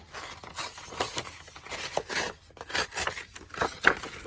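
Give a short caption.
Sheets of printed craft paper being handled and shuffled over a cutting mat: a series of short, irregular rustles and scrapes.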